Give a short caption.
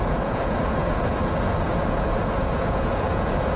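Steady flight-deck noise of a Boeing 737-800 on final approach: a constant rush of air with a faint steady hum running through it.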